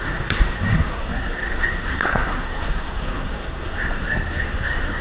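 Forest ambience with a steady low rumble, two sharp clicks, and runs of faint short high-pitched notes, about three a second.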